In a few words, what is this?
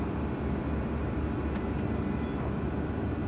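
heat press machine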